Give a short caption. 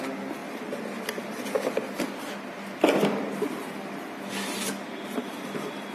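Hands handling a cardboard box and its packing.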